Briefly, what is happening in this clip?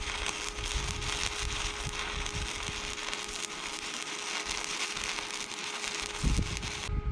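Stick (shielded metal arc) welding: the electrode's arc crackles steadily while a bead is laid on steel plate.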